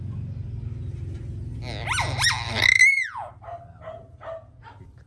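Caged hill myna calling loudly: about one and a half seconds in, a few harsh notes sweeping up and down in pitch, ending in a longer whistle that rises and falls. A quick run of four or five short, lower notes follows.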